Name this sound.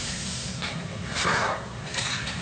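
spray can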